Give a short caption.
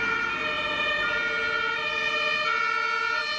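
Several German emergency-vehicle two-tone sirens (Martinshorn), each alternating between a high and a low tone, overlapping out of step with one another as a convoy of fire engines and rescue vehicles drives past.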